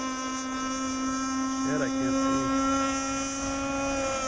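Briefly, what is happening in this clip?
Gas-powered RC mono hull race boat's small two-stroke engine running at high revs, a steady high-pitched buzz that wavers briefly in pitch several times.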